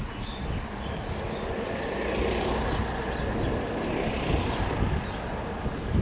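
Steady rumble of wind on the microphone and mountain-bike tyres rolling over a dusty dirt road, swelling a little in the middle, with a few knocks near the end.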